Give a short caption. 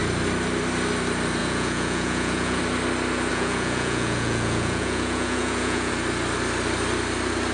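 Wood-Mizer LX150 portable bandsaw mill running steadily, its engine driving the band blade as the saw head cuts along a cherry log.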